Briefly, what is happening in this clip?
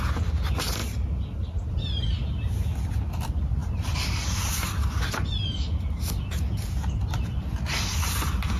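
Paper pages of a hardcover notebook being turned by hand, rustling several times at irregular intervals.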